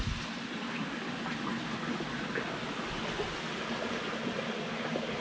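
Steady rush of running water, with a faint steady hum beneath it and a few small ticks.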